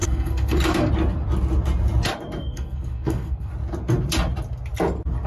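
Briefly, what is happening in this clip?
A hand pop rivet gun being squeezed to set pop rivets through aluminum angle, with sharp pops as the mandrels snap and clinks of the metal being handled, about a dozen in all.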